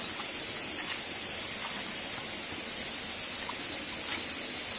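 Steady rushing noise, with a few faint, short high chirps scattered through it.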